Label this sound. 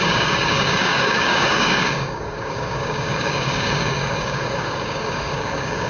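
brazing torch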